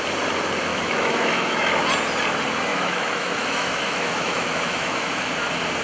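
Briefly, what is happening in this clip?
Distant steady drone of two radial-engined aerobatic trainers, a Yakovlev Yak-52 and a Nanchang CJ-6, over a steady rushing noise.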